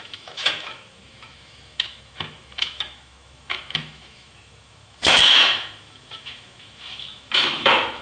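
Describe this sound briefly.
Pneumatic brad nailer firing brads into pine crate slats.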